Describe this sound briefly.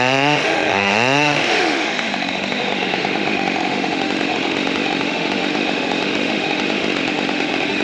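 Husqvarna two-stroke chainsaw at full throttle.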